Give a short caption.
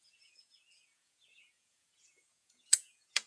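A meerschaum pipe being relit.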